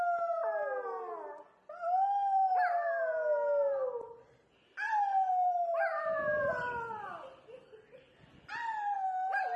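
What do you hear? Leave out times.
Puppy howling: about four long howls in a row, each sliding down in pitch, with short breaks between them.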